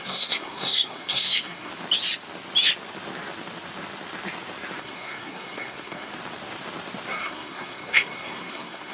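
Baby macaque crying in a string of short, high shrieks, about five in the first three seconds, over a steady hiss of rain. A single brief high squeak comes near the end.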